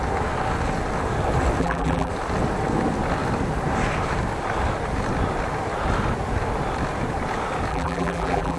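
Wind rushing over the microphone on a moving bicycle, a steady low buffeting rumble with a faint steady hum running under it.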